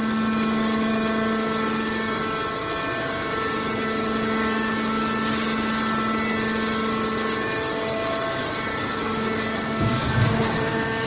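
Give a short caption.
Hydraulic pump unit of a horizontal scrap metal baler running with a steady hum.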